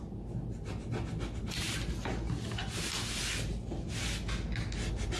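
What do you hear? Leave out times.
A small flat applicator scraped and rubbed over a rub-on transfer on an MDF frame, burnishing it down.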